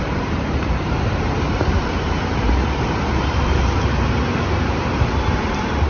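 Rear-loading garbage truck's engine running, a steady low rumble that swells slightly around the middle.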